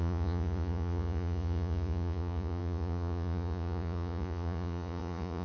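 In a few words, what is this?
tractor engine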